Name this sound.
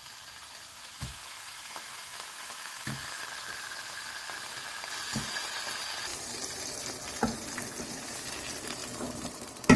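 frying bacon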